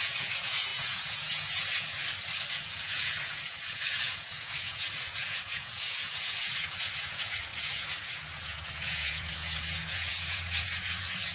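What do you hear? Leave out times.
Wet squelching and rubbing of a plastic-gloved hand kneading sliced chicken breast in a wet marinade in a metal tray, a steady run of small squishes and clicks.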